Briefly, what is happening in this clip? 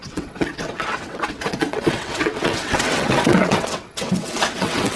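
Cardboard packaging being handled: a box flap opened and the plastic-wrapped contents inside rustled and shifted. It is a steady run of rustling and scraping with frequent small knocks.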